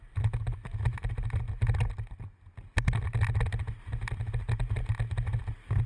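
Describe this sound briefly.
Wind buffeting a helmet-mounted camera's microphone as a downhill mountain bike runs fast down a dirt trail: a loud, low, fluctuating rumble with rattle from the bike over the ground. It drops away briefly a few times.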